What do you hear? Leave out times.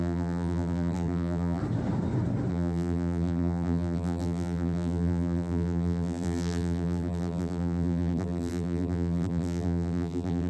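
Escalator running: a steady low mechanical hum and rumble, with occasional light clicks.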